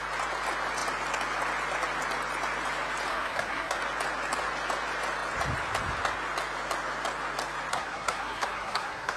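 Audience applauding, many hands clapping steadily. The applause starts abruptly at the opening and keeps an even level throughout.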